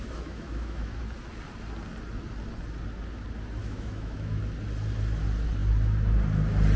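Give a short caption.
Cars driving past on a wet street, tyres hissing on the wet road over an engine hum.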